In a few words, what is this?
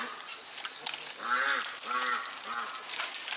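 animal call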